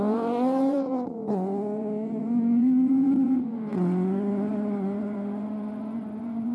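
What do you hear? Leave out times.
Rally car engines run at full throttle, revs climbing and dropping again and again as the drivers shift gears and lift through the corners.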